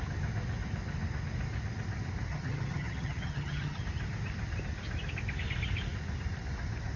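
Outdoor ambience: a steady low rumble, with a bird's short, rapid chirping call about five and a half seconds in.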